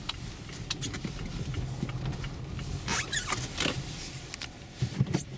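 Dębica Frigo HP2 winter tyres crunching and squeaking over packed snow as the car creeps along slowly, with the engine running low underneath. The crackles come irregularly throughout, with a few louder ones near the end.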